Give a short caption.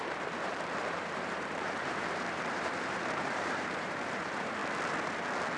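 Wind rushing over the microphone of a camera on a Honda Rebel 250 motorcycle while cruising, with the bike's parallel-twin engine running steadily underneath.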